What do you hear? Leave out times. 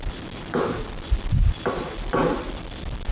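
Pen tapping and scratching on an interactive whiteboard screen while handwriting.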